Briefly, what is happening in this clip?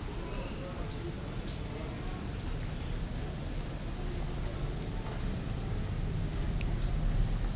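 Insect chirping.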